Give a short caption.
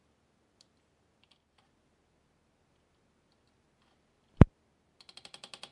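Small clicks and ticks from an antique Stube dial scale being taken apart with hand tools.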